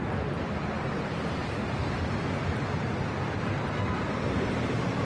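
Steady traffic noise of a busy city road, with motorcycles and cars passing.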